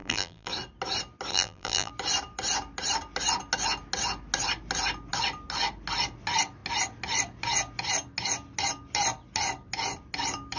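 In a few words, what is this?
metal file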